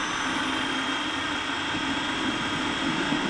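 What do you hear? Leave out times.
Electric food processor running steadily, blending flour and non-alcoholic beer into a batter.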